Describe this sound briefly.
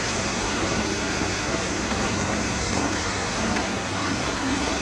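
Caterpillar 323D hydraulic excavators' diesel engines running steadily while their buckets dig into and shift broken concrete rubble, with occasional sharp knocks of concrete against steel.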